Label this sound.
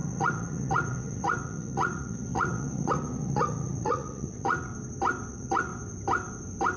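bird lure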